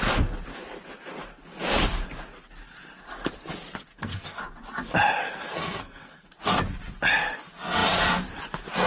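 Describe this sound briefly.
Fabric rustling with irregular knocks and clicks as heavy camouflage clothing is handled and hung on metal hooks along a wooden rail.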